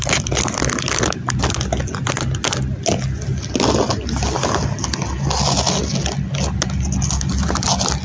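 Packaging crinkling and crackling as it is handled, with many irregular crunchy clicks throughout.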